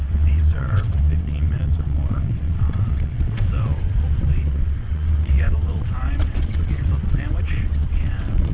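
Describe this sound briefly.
Wind rumbling on the microphone of a camera carried on a moving bicycle, with faint speech coming and going under it.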